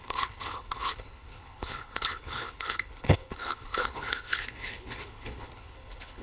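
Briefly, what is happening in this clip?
Rohu fish being cut apart on an upright boti blade: irregular crunching and scraping as the blade goes through the head, gills and bone.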